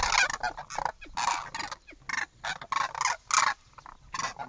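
Demoiselle cranes calling: a run of short, repeated calls, about two a second, from the flock.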